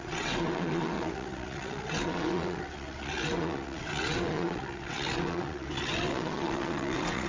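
Large forklift's engine running, its pitch rising and falling again and again as it is revved up and eased off while the forklift manoeuvres.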